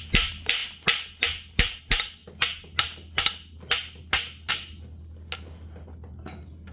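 A run of about a dozen sharp, evenly spaced taps, nearly three a second, each ringing out briefly. They stop about four and a half seconds in, and a few scattered faint clicks follow.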